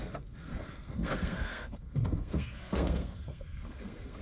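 Sea water slapping and sloshing against a small boat's hull in irregular surges.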